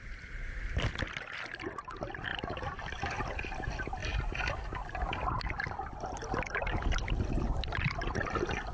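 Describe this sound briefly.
Water gurgling and sloshing around a freediver's underwater camera in a river.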